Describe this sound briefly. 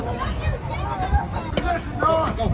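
Background chatter of several people's voices, none of it clear words.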